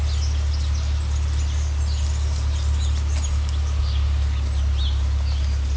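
Birds chirping faintly here and there over a steady low rumble.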